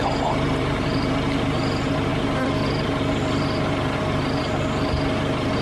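An insect chirping in an even rhythm, about one and a half high chirps a second, over a steady low hum.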